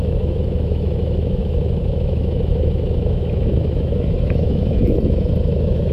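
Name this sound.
aircraft engine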